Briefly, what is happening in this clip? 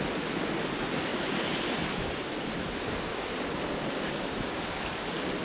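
White-water river rapids rushing and churning around an inflatable raft, a steady wash of noise, with wind buffeting the microphone.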